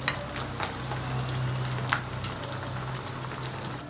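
Egg-and-chicken-stuffed Mughlai paratha shallow-frying in hot oil over low heat: a soft steady sizzle with scattered crackles and pops of spitting oil. A low steady hum runs underneath and stops near the end.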